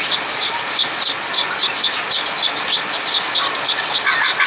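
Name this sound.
bird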